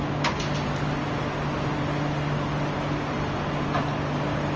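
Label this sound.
industrial machinery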